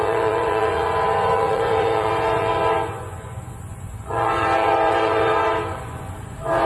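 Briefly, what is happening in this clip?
An approaching CSX freight locomotive's multi-note air horn sounding long and short blasts in the grade-crossing pattern, repeated several times.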